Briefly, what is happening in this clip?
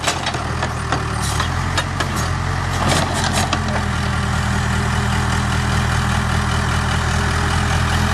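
1991 Case 580 Super K backhoe's diesel engine running steadily under the hydraulics as the backhoe arm and front loader are worked.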